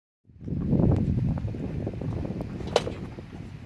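Wind rumbling on the microphone, slowly fading, with one sharp crack about three seconds in.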